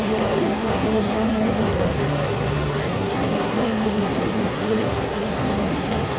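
A steady low mechanical hum with constant droning tones and an even hiss, like a room fan or air-conditioning unit running.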